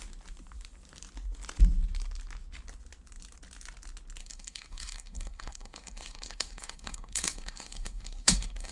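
Packaging crinkling and rustling as it is handled and unwrapped by hand, with a dull thump about one and a half seconds in and a smaller one near the end.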